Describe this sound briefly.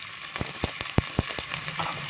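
Sliced onions sizzling in hot ghee in a metal pot. A wooden spoon stirs them, with frequent small clicks and scrapes against the pot.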